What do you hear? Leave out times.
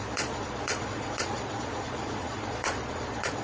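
Kitchen knife slicing a peeled banana into small rounds on a plate.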